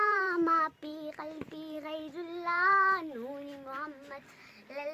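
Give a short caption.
A young girl singing solo and unaccompanied, in long held notes with a wavering pitch, broken by short pauses between phrases.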